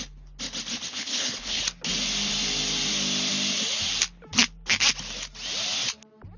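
Power drill boring holes through a battery holder, run in short bursts, then held steady for about two seconds, then in short bursts again. The holes are drilled in steps, 8 mm, then 10 mm, then 13 mm.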